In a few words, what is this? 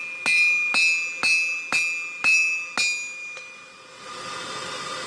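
hammer and anvil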